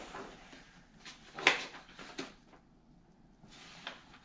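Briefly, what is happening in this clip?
Sheets of printed paper being handled and leafed through.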